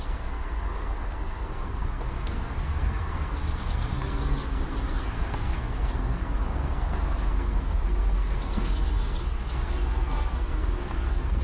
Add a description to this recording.
08:23 Brno, Lužánky, (remote microphone: AOM5024/ IQAudio/ RasPi2)